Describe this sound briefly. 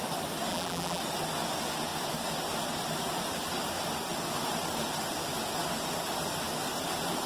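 Small canyon waterfall pouring between boulders into a rock pool: a steady rush of falling water, running strong.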